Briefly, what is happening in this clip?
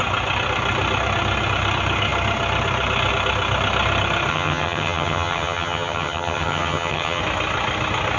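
Russian tractor's diesel engine running steadily under heavy load as it pulls a fully loaded sugar cane trolley, with a fast even engine beat.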